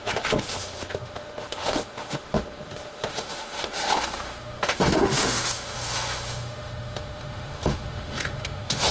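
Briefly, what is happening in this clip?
Cardboard trading-card boxes and their plastic wrap being handled and opened: scattered taps, clicks and rustles.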